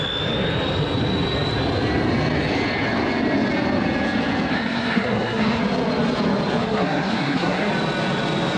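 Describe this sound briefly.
C-141B Starlifter's four TF33 turbofan engines in a low flyby.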